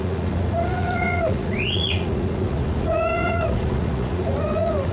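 A cat meowing four times, begging for a tin of cat food held just out of reach; the second meow is shorter and much higher-pitched than the others.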